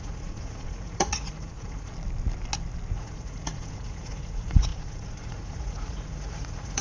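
Shrimp in garlic butter sizzling steadily in a frying pan, with a few short clicks of a utensil against the pan as it is stirred.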